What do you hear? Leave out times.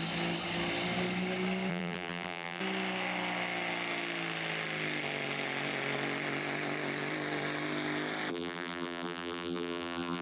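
Turbocharged diesel semi-truck engine at full throttle pulling a sled.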